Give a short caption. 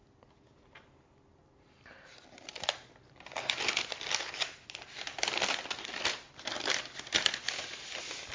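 Paper pull-tab strips being torn off a MacBook Pro box and the packaging handled. Two long stretches of tearing and crinkling, each with a sharp snap, are split by a quieter pause.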